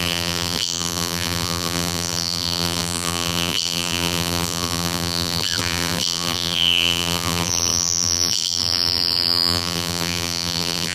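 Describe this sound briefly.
Forest birdsong.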